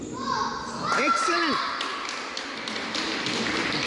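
A young player's short call with rising and falling pitch about a second in, over scattered taps from racket strikes on the shuttlecock and shoes on a wooden badminton court.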